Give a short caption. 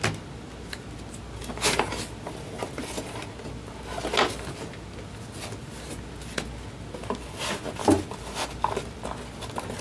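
Torn foil wrappers from trading-card packs crinkling, with scattered short crackles and clicks.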